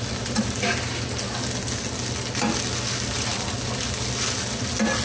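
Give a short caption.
Fried rice sizzling in a frying pan while being stirred and turned with a wooden spatula and a metal spoon.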